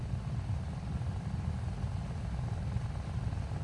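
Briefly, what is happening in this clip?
Wind from an electric fan buffeting a Boya BY-BM6040 shotgun microphone fitted with its foam windshield.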